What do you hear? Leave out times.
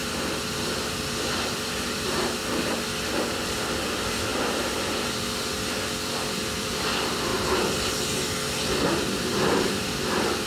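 Electric pressure washer running, its motor and pump humming steadily under the hiss of the water jet spraying a boat deck.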